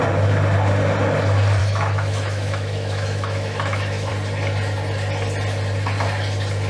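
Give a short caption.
Gorenje WA72145 front-loading washing machine.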